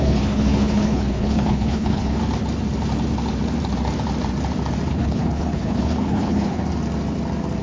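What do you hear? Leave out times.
Dirt late model's 602 crate V8 running close by with a steady low note.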